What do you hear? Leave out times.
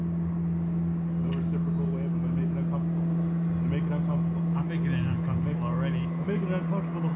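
Steady low hum under faint, distant conversation.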